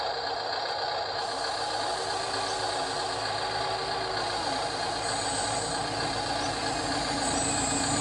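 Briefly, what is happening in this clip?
Huina 1593 RC excavator at work: its sound module plays a steady simulated diesel engine, and its electric motors whine up, hold and die away several times as the arm and bucket swing.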